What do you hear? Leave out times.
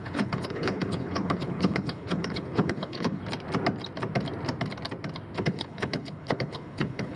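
A hand-worked vehicle jack being run up to lift the vehicle.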